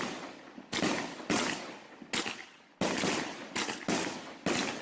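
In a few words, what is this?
fireworks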